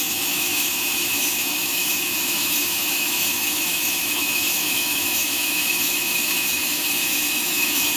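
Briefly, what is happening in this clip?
Horizontal band sawmill running and sawing a neem log, giving a steady high whine.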